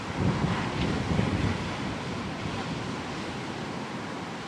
Bakio (basque country)
is the first Sunday in November and its a sunny day. People and puppies surfing and walking along the beach.
Biscay, Spain